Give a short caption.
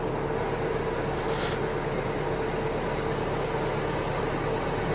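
Engine of a 1981 East German ferry running steadily under way: a continuous drone with a steady hum.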